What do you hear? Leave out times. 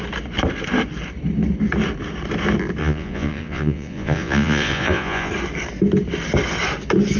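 Distant fireworks going off: an irregular run of sharp bangs and pops.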